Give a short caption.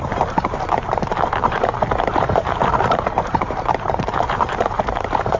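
Horse hooves clattering in a fast, continuous clip-clop.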